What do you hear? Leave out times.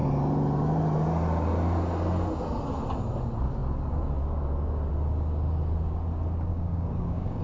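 Ride noise from a Yamaha motor scooter on the move: wind on the microphone over the scooter's steady engine.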